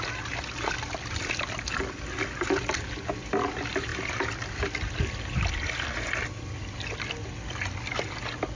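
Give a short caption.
Garden hose running water into a plastic shop vac drum, with trickling and irregular small splashes as the soapy rinse water spills over the rim.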